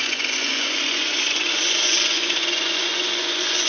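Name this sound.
miter saw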